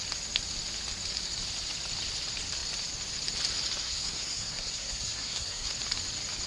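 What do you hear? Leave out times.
Steady hiss of rain with scattered ticks of drops landing.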